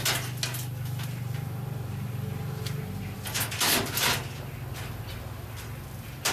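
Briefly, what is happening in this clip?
Scattered sharp knocks and taps from a greater coucal pecking and shifting on the bamboo perch of its wire-mesh cage while it eats a centipede, about half a dozen in all.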